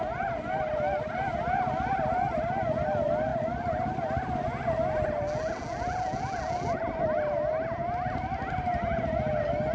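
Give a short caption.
Police sirens wailing without a break.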